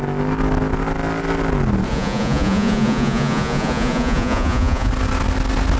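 2016 Ford Mustang GT's 5.0 V8 with a catback exhaust accelerating hard, heard from inside the cabin. The deep exhaust note climbs in pitch, drops as the automatic gearbox upshifts about one and a half seconds in, then climbs steadily again through the next gear.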